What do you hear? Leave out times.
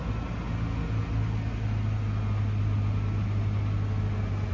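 Nissan GT-R's 3.8-litre twin-turbo V6 (VR38DETT) idling.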